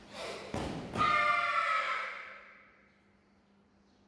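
Children's kiai shouted together in a team karate kata, a loud pitched shout about a second in that fades over a second or so. It comes right after a swish of a fast movement and a thud or two on the mat.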